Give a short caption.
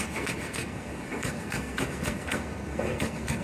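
Chef's knife knocking on a plastic cutting board as a red chilli is sliced into thin strips.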